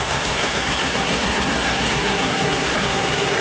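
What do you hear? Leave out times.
Volkswagen Type III air-cooled flat-four engine, fitted with an ISP West over-the-top exhaust, idling steadily with an even pulsing exhaust beat.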